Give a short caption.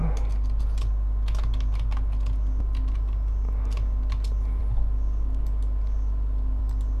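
Computer keyboard typing: irregular keystrokes, some in quick runs, over a steady low hum.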